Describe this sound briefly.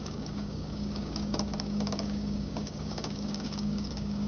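Fishing boat's motor humming steadily, the low drone wavering in strength, with irregular splashes and spatters of water on the sea surface.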